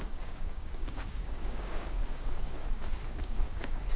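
A single thump right at the start, then soft rustling and scuffing of jiu-jitsu gi cloth and bodies shifting on a grappling mat, with a few faint clicks, over a low steady hum.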